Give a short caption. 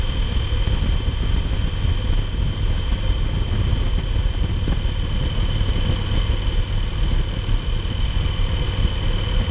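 2008 Yamaha Roadliner's air-cooled V-twin running at a steady highway cruise, under heavy wind buffeting on the microphone. A thin, steady high tone sits over it.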